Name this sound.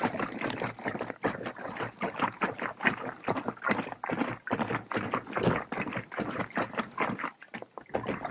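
water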